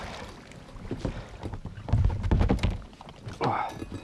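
Inflatable PVC boat being handled at the water's edge: rubbing and knocking on the hull and gear, with a cluster of heavy low thumps about two seconds in.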